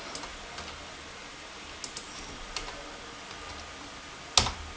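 A few faint clicks of a computer keyboard over near silence, with one sharper click a little past four and a half seconds in.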